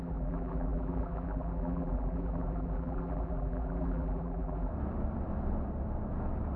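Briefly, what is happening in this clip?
Scania K124 360 bus's 12-litre straight-six diesel running at highway cruising speed, heard from inside the driver's cab as a steady low drone.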